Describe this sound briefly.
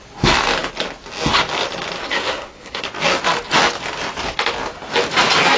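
Head Rush snowboard, strapped into bindings, being flexed and twisted on a rug: its base and edges rub and scrape against the carpet in irregular strokes. A few sharper knocks come from the board striking the floor.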